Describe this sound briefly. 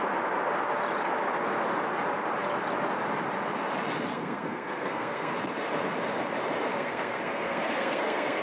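Suburban electric passenger train passing at speed.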